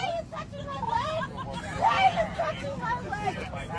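Several people talking over one another in an airliner cabin, none clearly, over the plane's steady low cabin hum.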